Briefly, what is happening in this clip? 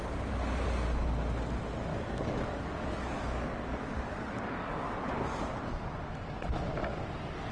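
Longboard wheels rolling over asphalt, a steady rumble.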